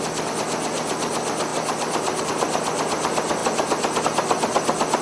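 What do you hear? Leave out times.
Light aircraft's engine and blades running close by, loud and steady with a rapid even chopping pulse.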